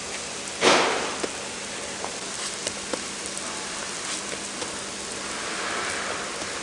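Hotteok dough sizzling steadily on an oiled flat griddle, with a loud surge of sizzling about half a second in as a round metal hotteok press flattens a pancake, and a few light clicks of the press and hands on the griddle.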